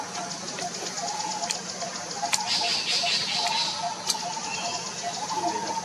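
Outdoor forest ambience: insects trilling as a fast, even high ticking, about ten ticks a second, with a repeated short piping call a few times a second and a brief high buzz about three seconds in.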